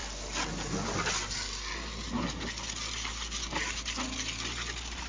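Pistol-grip garden hose nozzle spraying water onto a car's wheel and tyre, a steady hiss of spray that cuts off abruptly near the end.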